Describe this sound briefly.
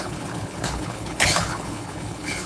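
Metal spatula scraping and clinking against a stainless steel wok as a tomato-and-egg stir-fry is stirred.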